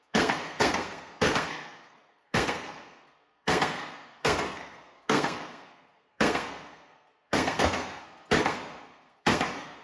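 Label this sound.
pistol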